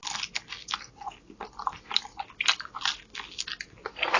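A person chewing a mouthful of pepperoni pizza close to the microphone: a quick, irregular run of wet smacks and crunches, several a second.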